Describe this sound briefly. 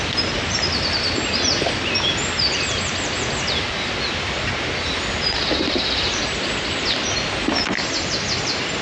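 Riverside ambience: songbirds singing repeated high chirping and trilling phrases over a steady hiss of running water.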